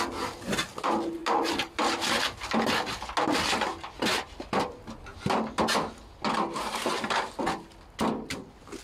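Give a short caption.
Small metal shovel scooping and scraping wood ash from an old fire into a metal bucket.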